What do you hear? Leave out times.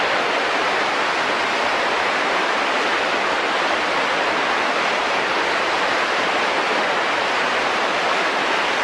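Steady rushing of a river in high flood, churning through large standing waves.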